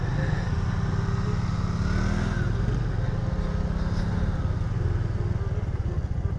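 Stretched Yamaha Mio scooter's single-cylinder four-stroke engine running while the scooter is ridden along, its pitch rising briefly about two seconds in.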